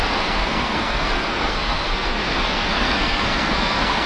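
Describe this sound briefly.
Wind buffeting the microphone with a low, gusty rumble, over the steady wash of surf breaking on the shore.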